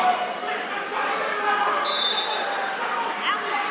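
Indistinct chatter of many voices echoing in a gymnasium, with a brief high tone about two seconds in and a short rising squeak a little before the end.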